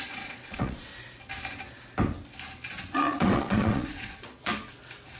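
Plastic lock nut being threaded by hand onto a new flush valve's shank against the underside of a porcelain toilet tank: a handful of light knocks and scrapes of plastic on china, the loudest clunks about three to three and a half seconds in.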